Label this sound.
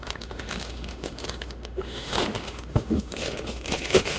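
plastic envelope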